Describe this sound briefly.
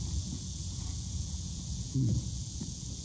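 A steady, high-pitched chorus of summer insects, with three brief low voice sounds.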